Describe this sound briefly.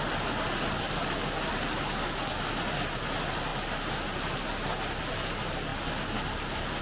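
Steady rain falling, an even hiss without let-up.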